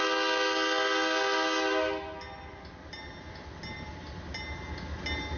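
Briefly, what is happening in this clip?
BNSF GE C44-9W diesel-electric locomotive (16-cylinder 7FDL engine) approaching, its engine rumble growing louder as it nears. It sounds its multi-chime air horn.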